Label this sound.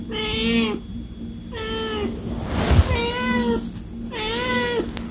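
cat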